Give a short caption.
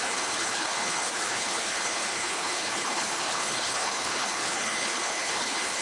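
Loud, steady engine-room din of a tanker's running machinery, with diesel engines, pumps and ventilation blending into a dense roar with a few steady high-pitched whines.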